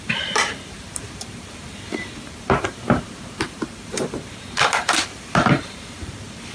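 A handful of faint, scattered clicks and light taps of packaging being handled: a Fibaro Swipe gesture-control panel slid out of its cardboard sleeve and plastic insert.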